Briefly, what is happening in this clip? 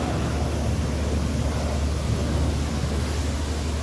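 Pressure-washer wand spraying water onto a car body for the final rinse: a steady hiss of spray with a low hum underneath.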